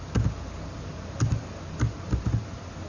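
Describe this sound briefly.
Computer keyboard being typed on: single keystrokes and short runs of clicks, with pauses between them.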